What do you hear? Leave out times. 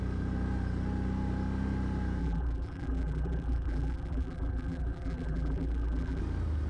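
Can-Am ATV engine running as the quad is ridden at low speed.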